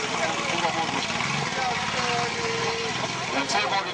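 Autocross buggy engine running as the car drives over the muddy track, heard under a voice talking.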